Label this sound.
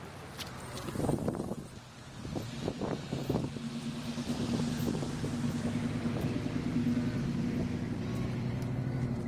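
pickup truck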